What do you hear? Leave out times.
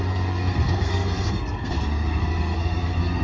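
Bulldozer's diesel engine running under load with a steady low drone.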